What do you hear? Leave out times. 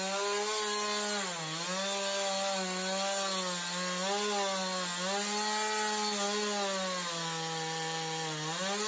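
Gas chainsaw at full throttle cutting through a bundle of sawmill slabs on a dull chain. Its pitch sags and recovers again and again as the chain bites and bogs in the wood.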